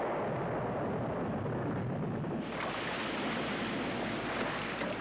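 Aftermath of an explosion at sea: spray and debris raining down onto the water, heard as a continuous rushing noise over a low rumble that turns brighter about two and a half seconds in.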